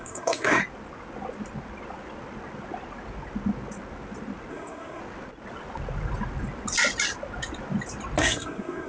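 Handling noise on a wooden workbench: a few sharp clicks and knocks as small tools and cut plastic parts are picked up and set down. The first comes about half a second in, a short cluster follows about six and a half seconds in, and the loudest knock comes near the end.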